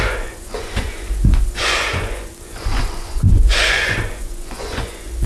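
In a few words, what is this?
footsteps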